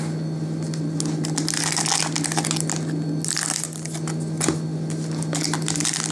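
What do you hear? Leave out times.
Foil Topps Chrome trading-card packs crinkling as they are handled and torn open, in irregular bursts over a steady low hum.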